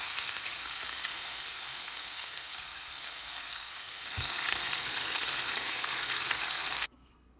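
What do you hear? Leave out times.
Slices of pork belly sizzling as they fry in a pan, a dense, steady hiss.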